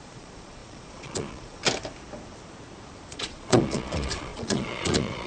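Fishing tackle being handled: a spinning reel and rod clicking, with two sharp clicks early, then a busy run of clicks and rattles from about three seconds in as line is wound in.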